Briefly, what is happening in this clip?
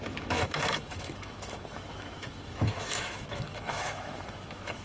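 Straps being threaded by hand through an ATV's plastic rack.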